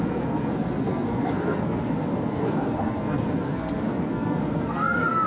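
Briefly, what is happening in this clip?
Airliner cabin noise on descent: a steady rush of jet engines and airflow, heard from a window seat beside the wing.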